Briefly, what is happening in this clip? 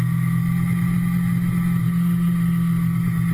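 Kawasaki ZX-6R sport bike's inline-four engine running under way at steady mid revs, its note dipping and climbing again several times as the throttle is eased and opened through the bends, with wind rushing past.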